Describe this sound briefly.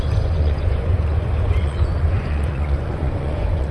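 Steady noise of a flowing river with rain falling on the water, over a constant low rumble.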